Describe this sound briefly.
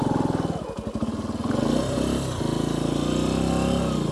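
Benelli TNT 125's single-cylinder 125cc four-stroke engine running under way.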